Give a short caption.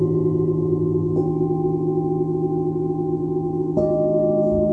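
Hanging gong struck with a felt mallet, ringing on with a dense low hum of overlapping tones.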